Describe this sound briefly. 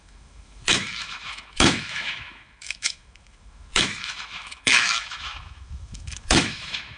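Rifle shots from a .223 Vektor H5 pump-action rifle.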